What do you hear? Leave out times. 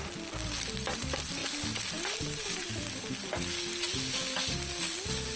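Garlic rice and steak sizzling on a hot square iron griddle plate, with a metal turner and meat fork scraping and clicking against the plate as the rice is stirred and chopped.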